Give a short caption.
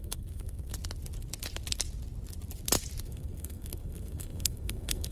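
Wood fire crackling and popping, with irregular sharp snaps over a low steady rumble.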